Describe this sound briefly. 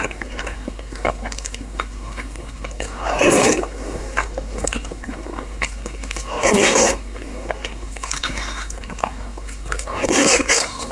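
Close-miked eating: soft chewing and mouth clicks.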